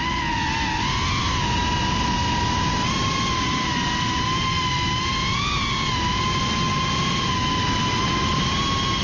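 Geprc Cinelog 35 cinewhoop's motors and ducted propellers whining steadily in flight, the pitch wavering slightly up and down with throttle, over a low noise beneath.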